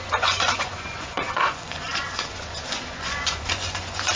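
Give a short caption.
A chocolate bar's packaging being opened.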